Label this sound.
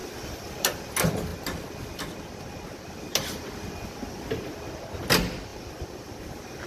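fire engine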